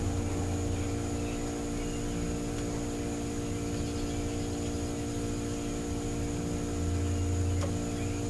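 Steady electrical mains hum, with faint low breathy puffs near the start and again about seven seconds in as a cigar is drawn on over a lighter flame to light it.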